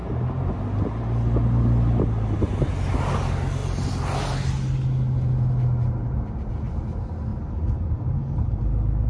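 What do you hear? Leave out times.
Car driving, heard from inside the cabin: a steady engine and tyre drone with many short knocks and bumps from the road.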